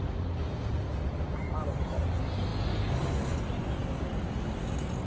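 Congested street traffic: idling vehicle engines make a steady low rumble under a constant wash of road noise.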